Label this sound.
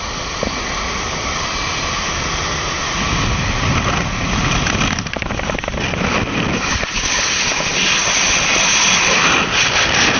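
wind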